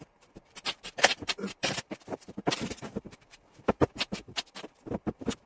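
Irregular knocks and clatter of a wooden armchair frame being handled and turned on a wooden workbench, with a brief rustle of the leather cover about halfway through.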